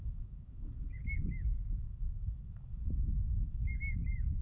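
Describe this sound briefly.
Drake American wigeon whistling: three short bursts of three-note whistles, the first lower in pitch, the next two higher, over a low steady rumble.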